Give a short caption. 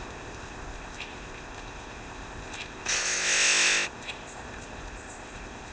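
Natural outdoor ambience: small birds chirping over a steady low rush.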